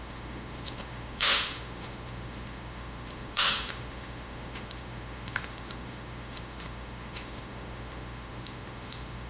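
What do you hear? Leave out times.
Tabs of a Samsung Galaxy S7 Active's midframe snapping into the phone's housing.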